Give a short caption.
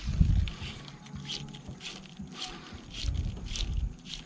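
Fly line being stripped in on a retrieve.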